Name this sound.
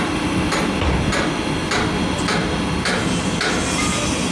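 tower crane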